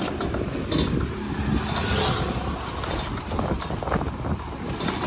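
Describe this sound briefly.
Motor scooter riding along a street: a steady low rumble of engine and wind on the microphone, with a few knocks and rattles.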